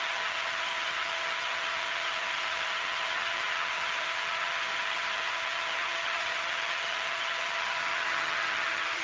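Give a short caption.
Electric motor and propeller of a HobbyZone Super Cub RC plane running with a steady whine over loud wind rush on the onboard camera.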